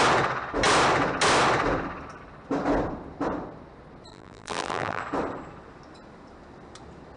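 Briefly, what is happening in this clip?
Ruger SR22 .22 LR semi-automatic pistol shots in an indoor range booth, each a sharp crack with a ringing echo.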